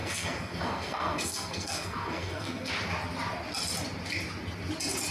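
Irregular clinks and clatters of dishes and metal utensils being handled, scattered short knocks over a low household background.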